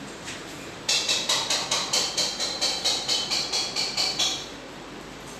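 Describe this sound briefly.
A kitten playing with a cat-food packet on a tiled floor.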